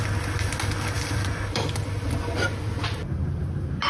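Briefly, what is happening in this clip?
Egg and eggplant slices frying in a nonstick pan: scattered sizzling crackles and pops over a steady low hum, with two dull knocks along the way.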